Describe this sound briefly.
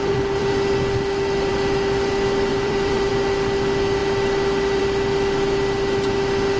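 Cockpit noise of a Cessna Citation XLS with its Pratt & Whitney PW545 turbofans running at low, taxi power. It is a steady rush with a constant hum held at one pitch, and no rise in power.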